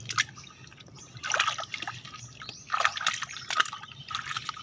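Hands digging and scooping through wet mud and water in a flooded mud crab burrow, with wet squelching and splashing in three short bursts.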